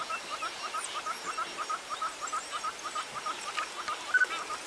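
African wild dogs twittering while feeding at a kill: a rapid, even run of short high chirps, with a brief louder squeal about four seconds in.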